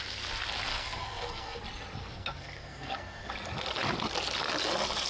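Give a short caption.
Water spraying into the fuel tank of a 1954 Caterpillar No. 6 shovel's pony motor, flushing out old fuel gunk.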